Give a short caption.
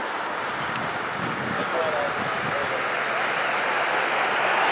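Insects trilling.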